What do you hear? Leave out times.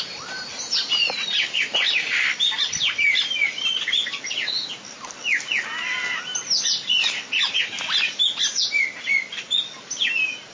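Several birds chirping and calling at once: many short, quick, mostly falling notes that overlap one another.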